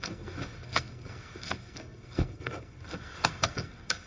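Small metal clicks and scrapes from the front receiver cap of a Beretta PM-12S submachine gun, worked loose by hand while its spring-loaded keeper is held down. The clicks are irregular: a sharper one about a second in, another past halfway, and a quick run of them near the end.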